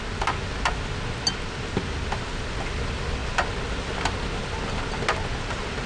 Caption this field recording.
rain, drops, tin shelf, porcelain tea cups